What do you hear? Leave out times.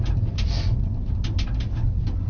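Steady low rumble inside a gondola cabin riding up a cable lift, with many light clicks and ticks scattered through it.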